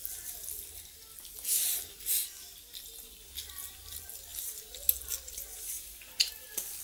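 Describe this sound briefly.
Close-up wet chewing and lip smacking of a person eating rice and bottle gourd by hand: many sharp, irregular mouth clicks.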